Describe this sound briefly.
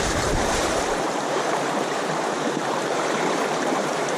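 Shallow river riffle rushing steadily over cobbles.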